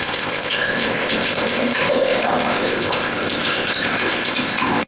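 Batata vadas (gram-flour-battered potato balls) deep-frying in hot oil in a steel kadai over a low gas flame: a steady sizzle dotted with many small crackling pops.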